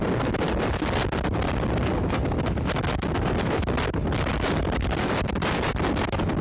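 Strong storm wind buffeting the microphone, a loud continuous rush of noise, with rough surf breaking on the shore rocks mixed in.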